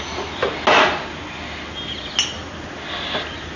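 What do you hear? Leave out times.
A few sharp clicks and knocks of a utensil against a steel kadai.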